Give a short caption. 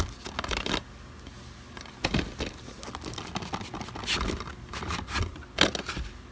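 A plastic DVD case being handled and turned over in the hands: irregular rustling and clicks, on and off.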